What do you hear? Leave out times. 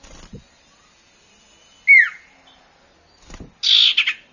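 Common iora (sirtu) calling.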